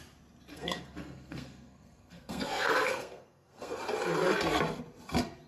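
Metal lid scraping across the rim of a large cooking pot twice as the pot is covered, with a sharp clink near the end.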